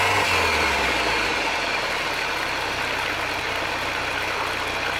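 MerCruiser sterndrive boat engine running in forward gear on a post-repair test run. It is revved up in the first second or so, then settles back to a steady idle, with water from the drive splashing on the pavement.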